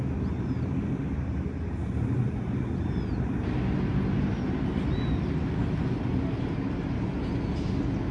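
Distant Boeing 737 jet airliner on approach, heard as a steady low rumble, with a few short high bird chirps over it.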